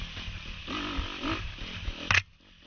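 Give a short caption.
Off-road vehicle engine revving up and down as it rides a rough trail, with heavy buffeting and rattle on the mounted camera.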